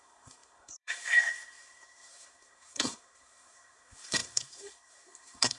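A chicken calls once, briefly, about a second in, followed by three sharp knocks spread over the next few seconds.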